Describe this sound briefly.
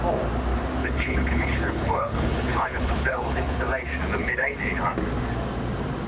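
Ride on the open top deck of a double-decker bus: a steady low rumble of the bus and road under indistinct voices.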